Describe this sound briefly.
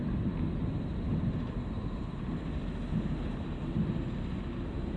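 Diesel shunting locomotive running as it moves slowly with a rake of covered freight wagons.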